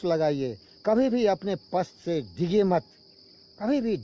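A steady, high-pitched chorus of insects runs under a man's speech. The voice pauses briefly near the end and then starts again.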